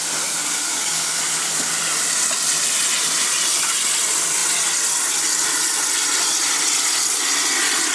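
Steam locomotive (0-6-0 Lehigh Valley Coal #126) venting steam in a steady, loud hiss that grows a little louder about two and a half seconds in.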